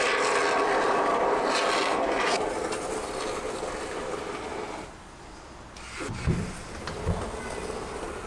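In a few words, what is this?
expanding foam can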